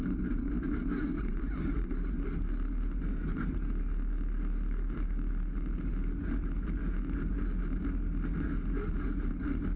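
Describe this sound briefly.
Polaris RZR 570 side-by-side's single-cylinder engine running steadily as the machine drives along a dirt trail, with an even drone and no revving changes.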